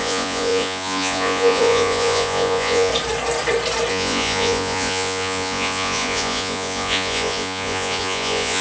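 Kitchen faucet running steadily into a cooking pot, filling it with water.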